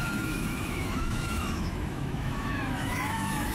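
Brushless motors of an 85 mm whoop FPV drone in flight: a faint whine that holds a steady pitch for a moment, then rises and falls with the throttle.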